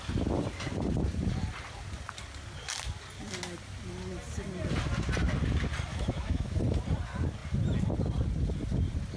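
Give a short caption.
Indistinct voices of people talking close by, over a low rumble.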